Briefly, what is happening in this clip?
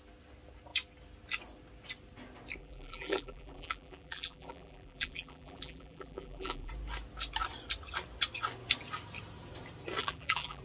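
Metal spoon clinking and scraping against a ceramic soup bowl many times, with chewing and eating sounds between, over a faint steady hum.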